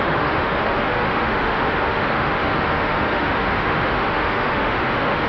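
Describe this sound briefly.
Wind rushing over the onboard camera of a radio-controlled Cessna 188 model plane in flight, mixed with the noise of its motor and propeller.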